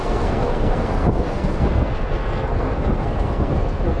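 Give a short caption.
Wind buffeting the microphone held out of a moving 4x4's window, over the tyre and engine noise of driving on a gravel road.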